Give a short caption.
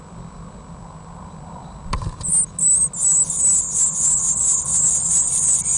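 Blue tit nestlings begging.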